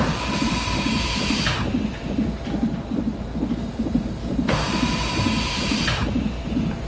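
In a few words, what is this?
mechanical hiss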